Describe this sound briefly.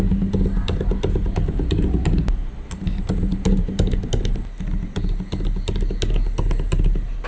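Fast typing on an AEON Gaming Striker 75% mechanical keyboard with mixed switches: Outemu Silent Peach linears, Durock Medium Tactiles and TTC Flame Red linears.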